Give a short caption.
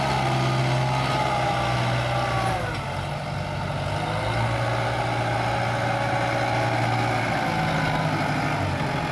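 Kubota tractor's diesel engine working under load while grading soil, its revs rising and falling in two long surges, with a gliding whine above the engine note.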